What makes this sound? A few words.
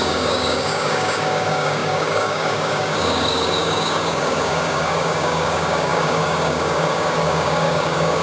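milling machine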